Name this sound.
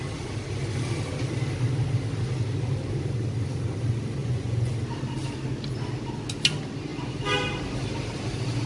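rooster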